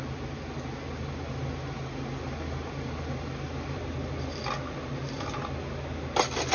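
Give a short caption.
A steady low mechanical hum, with a few short clinks of glass and ice while an iced drink is made in a stemmed glass.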